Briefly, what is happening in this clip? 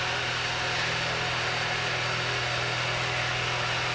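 Steady low hum under an even hiss, unchanging throughout, with no distinct events.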